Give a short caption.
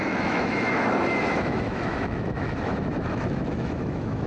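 Jet airliner engines running.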